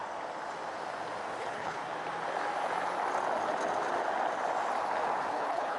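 A tram passing close by on its rails, mixed with city car traffic running over cobblestones. The sound grows louder about halfway through as the tram goes past.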